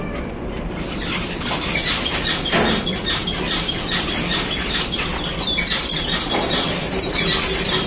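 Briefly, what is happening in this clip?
Star finches calling.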